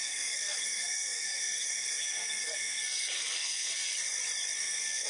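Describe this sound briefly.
Steady high-pitched whine and hiss, with a few faint short clicks here and there. No elephant calls.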